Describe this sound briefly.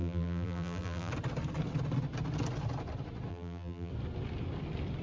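Tunnel car wash heard from inside the car: a steady, loud rumble of the wash machinery, with foam and water spraying against the glass and cloth brushes sweeping over the car's body and windshield.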